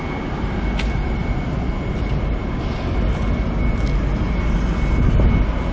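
Steady low rumble of outdoor city background noise, with a faint steady high tone above it.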